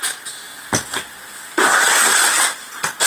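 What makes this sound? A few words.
plastic bag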